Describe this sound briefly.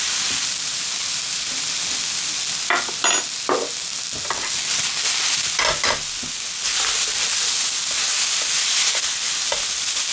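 Cauliflower and aubergine pieces sizzling in oil in a frying pan while being stirred with a spatula.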